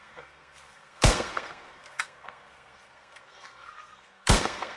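Two handgun shots about three seconds apart, each a sharp crack with a short echoing tail.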